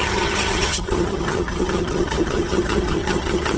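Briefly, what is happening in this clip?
Twin Volvo Penta marine diesel engines in an open engine bay.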